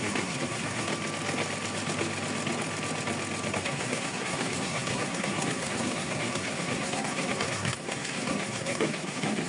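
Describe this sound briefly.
Brandt washing machine running with a steady motor hum and a thin high whine.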